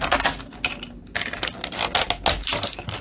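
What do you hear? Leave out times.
Clear plastic blister packaging and bag crinkling and clicking as hands handle them and pull out the pieces: a quick, irregular run of sharp crackles and taps.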